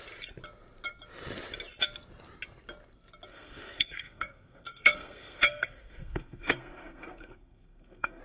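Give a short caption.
Metal spoon scraping and clinking against a ceramic bowl, scooping up the last of a bowl of mi goreng noodles.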